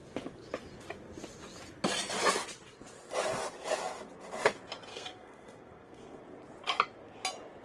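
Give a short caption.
Old metal frying pans being unstacked and set down on a wooden table: irregular clanks and knocks as the pans strike each other and the boards, with scraping between them and a short metallic ring after some strikes.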